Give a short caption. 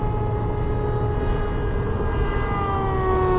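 Electric motor and propeller of a RiteWing Zephyr ZII flying wing, an NTM 35-42A 1250Kv brushless outrunner, whining steadily in flight.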